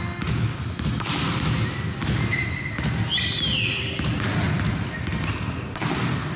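Volleyballs being struck and bouncing on an indoor court, an irregular run of sharp smacks echoing in a large sports hall, with a few short squeaks about two and a half and three and a half seconds in.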